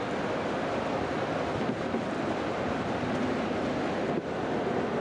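Steady, loud rushing noise inside a police SUV's cabin, with no distinct knocks or tones, briefly dipping near the end.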